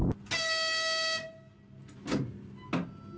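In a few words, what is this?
train horn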